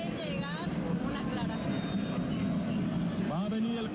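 Football stadium crowd: a steady din of spectators in the stands, with voices and a wavering vocal line rising out of it near the start and again near the end.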